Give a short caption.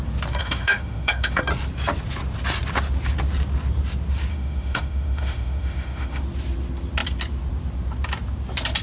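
Light metallic clicks and clinks of steel hand tools against the excavator's steel track links and chain as the links are worked into line, scattered throughout.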